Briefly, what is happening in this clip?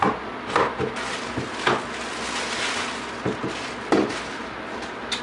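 Plastic packaging bag rustling as AKG K612 Pro headphones are pulled out of it and handled on a tabletop.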